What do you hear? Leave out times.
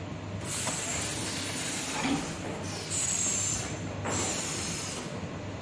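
NZ3260 pneumatic cardboard-box edge curling machine cycling: repeated short hisses of compressed air from its cylinders and valves, some with a brief high falling whistle, over a steady low hum.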